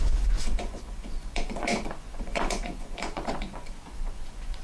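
A few light clicks and knocks from jump starter clamps and cables being handled and clipped onto a car battery's terminals, after a low rumble in the first second.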